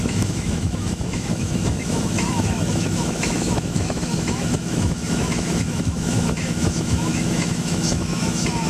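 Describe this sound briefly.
Towboat's engine running steadily at speed, with the rush of its wake and wind buffeting the microphone.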